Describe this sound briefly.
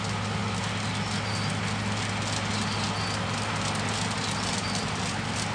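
New Holland combine harvester running steadily while cutting wheat: a constant low engine hum under a busy mechanical rattle with light rapid ticking.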